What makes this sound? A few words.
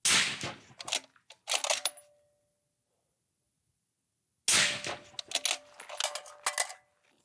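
rifle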